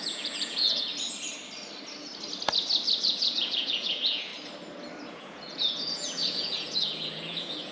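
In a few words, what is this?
bird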